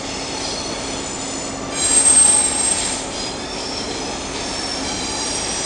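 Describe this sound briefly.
Wheels of a First Great Western InterCity 125 high-speed train squealing as it runs slowly over curved track and points, high shrill tones coming and going over a rumble of the wheels.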